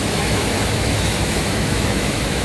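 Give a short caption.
Water rushing and splashing past a moving boat, with wind buffeting the microphone over a steady low engine hum.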